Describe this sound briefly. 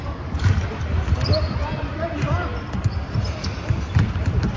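Basketball bouncing on a hardwood gym floor in irregular thuds, with short high sneaker squeaks and players' voices in the background of a large, echoing hall.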